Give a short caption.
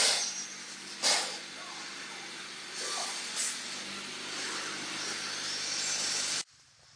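Repair-shop background noise.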